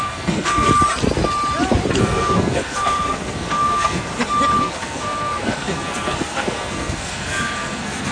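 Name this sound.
backup alarm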